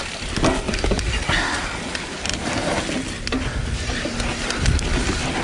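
Mountain bike clattering and rattling, with a run of sharp knocks and clicks over rough, rumbling noise.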